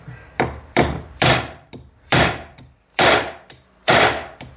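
Ball-peen hammer striking a small platinum bar on a steel bench block, forging the melted button into square stock: a series of sharp blows, each ringing briefly. Three come close together about half a second in, then about one a second.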